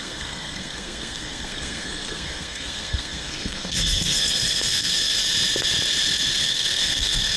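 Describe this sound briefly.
Steady, shrill chorus of insects chirring.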